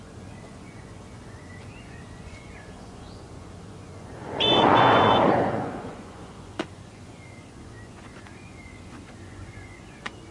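A car passes on the road, a rising and falling whoosh about four to six seconds in, with a brief high two-part tone at its loudest. Faint birdsong chirps run underneath.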